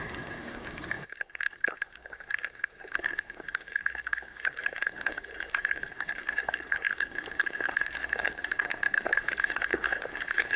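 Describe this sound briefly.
Ambient sound-design texture.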